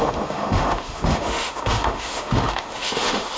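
Footsteps of a person walking over packed snow and in through a cabin doorway: a string of uneven thumps, roughly two a second.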